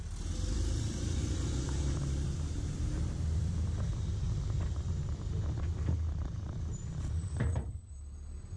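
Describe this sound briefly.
Rear-loader garbage truck engine running with a steady low rumble.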